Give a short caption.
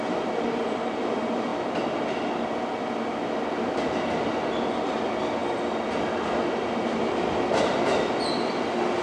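JR 415 series electric trains moving through the station.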